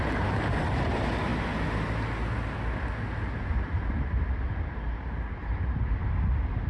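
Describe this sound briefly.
Wind buffeting the microphone over a low traffic rumble.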